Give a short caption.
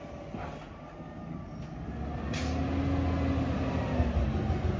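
Labrie side-loading garbage truck running.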